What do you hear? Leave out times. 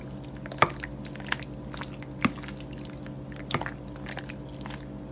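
Penne being stirred into thick cheese sauce in a glass dish with a spoon: wet squelching and scattered sharp clicks of the spoon against the dish, over a steady low hum.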